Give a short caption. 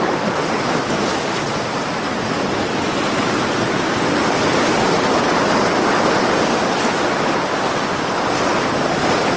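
Ocean surf.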